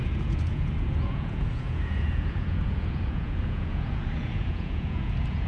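Outdoor background noise: a steady low rumble with a few faint, short high-pitched calls.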